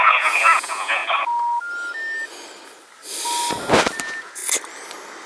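A phone's small speaker plays a tinny tune that cuts off about a second in. Three short beeps follow, rising in pitch: the special information tone that a telephone network plays before a recorded announcement, such as a number not in service. The beeps start again about a second later, and sharp knocks from handling the phone come around three and a half and four and a half seconds in.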